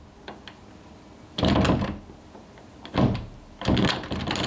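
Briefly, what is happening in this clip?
A sliding glass door jolted and rattled in its frame: a few separate knocks.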